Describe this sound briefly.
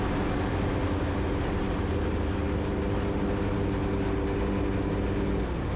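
Homemade 5-litre V12 land speed engine heard from the cockpit, running with heavy wind rush as the car slows from speed.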